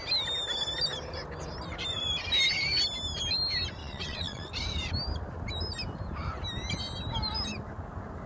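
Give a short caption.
A flock of gulls calling nonstop while being fed, many short, high, wavering cries overlapping one another.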